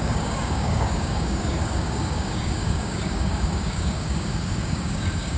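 Evening outdoor ambience: insects chirring steadily over a low, even rumble.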